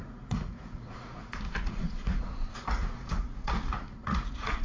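Trading cards and hard plastic card holders being handled and set down on a glass countertop: a run of light clicks and knocks, with sharper knocks about half a second in, a little past two seconds and a little past four seconds.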